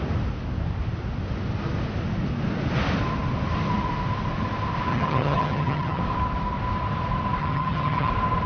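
Jet airliner engines rumbling steadily, with wind buffeting the microphone. About three seconds in, a high engine whine drops quickly and settles into a steady tone.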